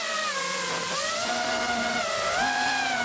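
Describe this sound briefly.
FPV quadcopter's brushless motors and propellers whining.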